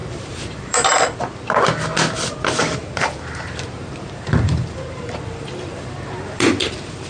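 Kitchen utensils clinking: a metal spoon tapping and set down in a small ceramic bowl, and containers put down, in a run of sharp clinks starting about half a second in. A dull knock comes about four seconds in and two sharp clicks near the end.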